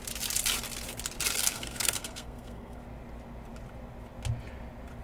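Trading cards rustling and sliding as they are handled, in short bursts about half a second and one and a half seconds in, with a light click near the end, over a low steady hum.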